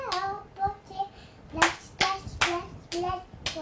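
A young child chanting a rhyme in short sung syllables, with a hand clap on each beat, about two claps a second in the second half.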